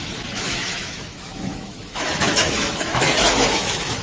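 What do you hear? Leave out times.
Multihead weigher on a chips packing machine running.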